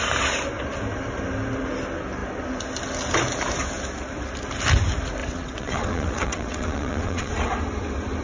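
A Ponsse forestry harvester's diesel engine runs steadily while the machine fells a pine. Almost five seconds in, the falling tree hits the ground with one heavy thump, the loudest sound here, and a few lighter cracks and knocks come before and after it.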